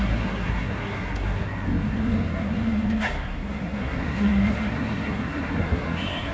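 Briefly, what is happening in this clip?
Vehicle engine running at low speed in slow traffic, heard from inside the cabin: a steady low hum whose pitch drifts a little as the speed changes.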